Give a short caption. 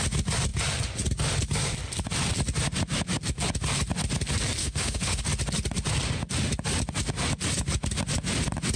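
Fireworks barrage: rapid bangs and crackles running together almost without a break, loud throughout.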